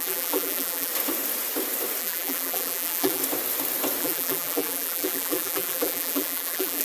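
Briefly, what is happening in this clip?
Heavy rain with small hailstones pelting waterlogged ground: a steady dense hiss with many sharp ticks scattered through it.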